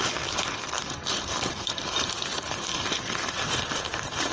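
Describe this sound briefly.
Rustling and crinkling of a small fabric pouch and fabric patches being handled and packed, close to a clip-on microphone.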